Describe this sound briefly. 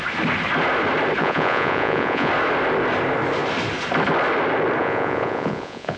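Loud, sustained crashing and rumbling from a western film's action scene.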